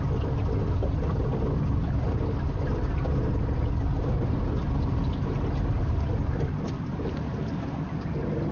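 Outboard motor of a small aluminium boat running at low speed, a steady low rumble that eases slightly about seven seconds in.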